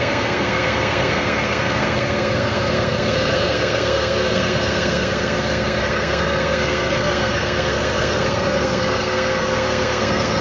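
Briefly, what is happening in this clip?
A boat's motor running steadily as the boat moves along the lake, a continuous engine drone with its pitch shifting slightly now and then.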